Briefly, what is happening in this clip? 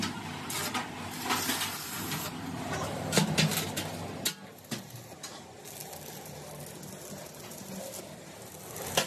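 Workshop machine noise.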